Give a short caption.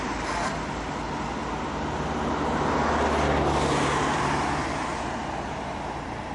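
A vehicle engine idling steadily, while other vehicles pass by on the road.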